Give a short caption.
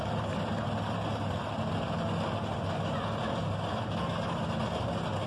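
Wheel loader's diesel engine running steadily as it pushes a monster truck.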